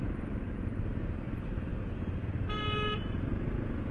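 Steady low road-traffic rumble heard while riding in city traffic, with one short vehicle horn toot about three seconds in.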